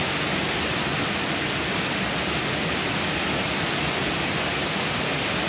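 Steady rush of turbulent flowing water, an even hiss with no breaks.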